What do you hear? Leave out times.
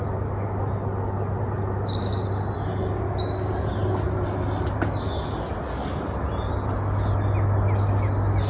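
Birds chirping and calling in short, scattered calls over a low steady hum and faint background noise.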